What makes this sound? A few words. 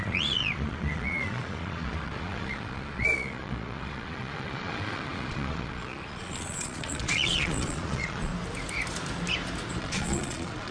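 wind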